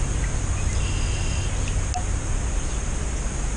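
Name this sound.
outdoor ambience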